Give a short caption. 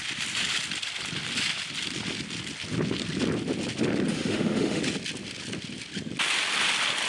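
Footsteps and crinkling of plastic bags being carried, with many small clicks and scuffs.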